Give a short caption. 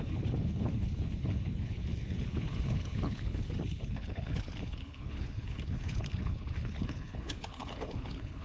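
Mountain bike rolling fast down a dirt and leaf-covered trail: heavy wind buffeting on the camera's microphone over the rumble of knobby tyres, with scattered clicks and rattles from the bike over bumps.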